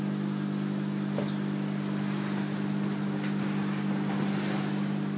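Steady low hum of running aquarium equipment, with a few faint ticks over it.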